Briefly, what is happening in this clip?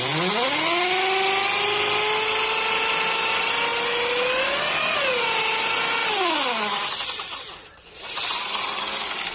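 Buildskill corded hammer drill running and drilling into a painted masonry wall.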